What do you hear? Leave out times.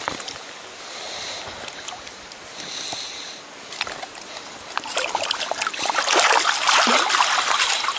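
Water splashing and trickling as a long-handled perforated metal sand scoop is dug into a lake bottom and lifted out, draining through its holes. It comes in several bursts.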